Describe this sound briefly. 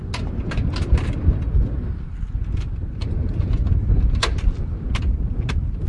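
Low rough wind rumble on the microphone, with scattered light clicks and taps from hands handling metal ammunition cans and rocket-pod containers.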